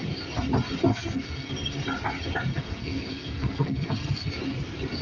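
A train running along the track, heard from on board through an open door: a steady rolling rumble with scattered clicks and knocks of the wheels on the rails.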